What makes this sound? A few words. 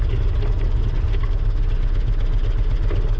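jeep engine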